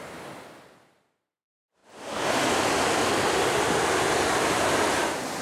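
A faint background wash fades to a moment of silence, then the steady rush of Harajiri Falls, a wide horseshoe-shaped waterfall, fades in about one and a half seconds in and holds loud, dropping slightly in level near the end.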